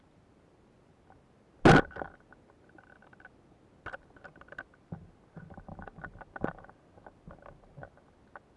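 Speargun fired underwater: one loud sharp crack about one and a half seconds in, followed by a scattered run of softer clicks and knocks as the shaft, with several fish skewered on it, rattles and the fish struggle.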